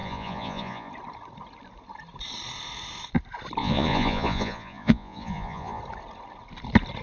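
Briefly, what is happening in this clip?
Underwater breathing through a scuba regulator.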